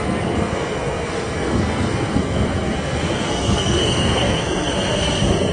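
A South Western Railway electric multiple unit running out past the platform: steady rumble of wheels on rail with a thin high whine that grows a little stronger in the second half.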